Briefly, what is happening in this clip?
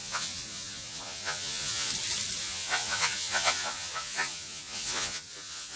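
Boiled macaroni frying in a hot metal tray over a wood fire: a steady sizzling hiss.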